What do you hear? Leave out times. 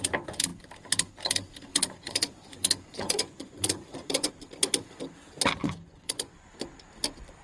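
Ratchet tie-down strap being cranked tight.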